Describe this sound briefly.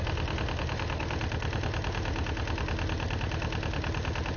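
Fishing boat's engine running steadily under way, a low, even, rapid beat with no change in speed.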